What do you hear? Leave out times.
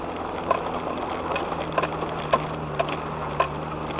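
An off-road vehicle's engine running steadily at low speed up a rough, rocky dirt track, heard from inside the cabin, with frequent small clicks and knocks from stones under the tyres and the body jolting.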